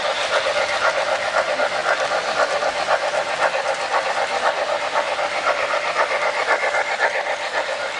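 Three-rail O gauge model train running on its track: a steady, rapid clatter that holds at an even level.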